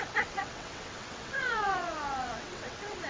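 A baby making short vocal sounds while mouthing a plastic teething ring, then one long whine that falls steadily in pitch for about a second, followed by a few small squeaks.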